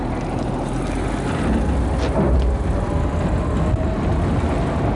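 Caterpillar D6 bulldozer's diesel engine running at open throttle as the dozer reverses, its drive sprocket turning the loose track round. Two sharp clanks come about two seconds in.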